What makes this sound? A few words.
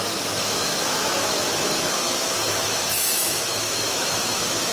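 power tool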